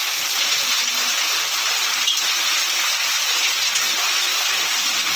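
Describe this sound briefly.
Heavy rain with hail pouring onto a brick courtyard and corrugated roof sheeting: a steady, dense hiss with a few scattered sharper ticks.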